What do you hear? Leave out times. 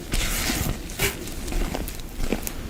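Silicone spatula folding and scraping macaron batter around a glass bowl: irregular wet swishing and scraping strokes.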